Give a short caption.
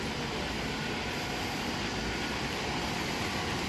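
Diesel NJ Transit coach bus pulling past at close range.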